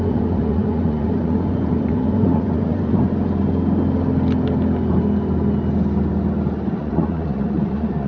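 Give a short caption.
Heavy diesel machinery engine running steadily with a low hum.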